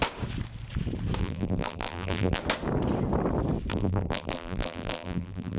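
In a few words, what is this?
handgun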